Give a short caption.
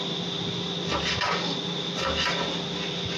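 Kitchen knife slicing a tomato on a wooden cutting board.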